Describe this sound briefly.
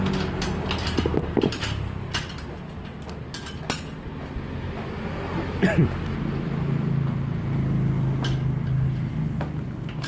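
Small metal parts of a Vertex A3 mountain-bike trigger shifter clicking and clinking as it is taken apart with a screwdriver and by hand.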